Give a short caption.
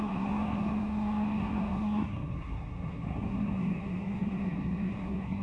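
Polaris quad (ATV) engine running while riding, heard close up from the machine itself.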